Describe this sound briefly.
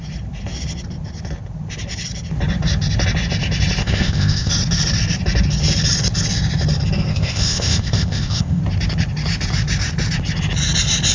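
Crayola Color Wonder felt-tip marker scrubbing back and forth across coloring paper in steady coloring strokes.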